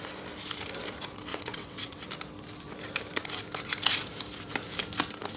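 Square sheet of origami paper rustling and crinkling as it is folded and creased by hand, with a scatter of short crackles and a louder rustle about four seconds in.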